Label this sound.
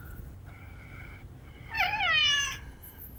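cat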